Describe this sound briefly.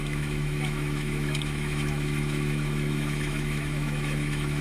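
Motorboat engine running steadily at cruising speed, a constant hum, with water rushing and splashing in the wake along the hull.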